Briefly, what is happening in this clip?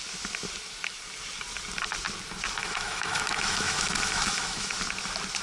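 Snow hissing and scraping under the camera rider's edges sliding downhill over fresh snow, with many small crackles and irregular louder scrapes.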